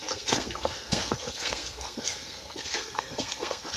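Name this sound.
footsteps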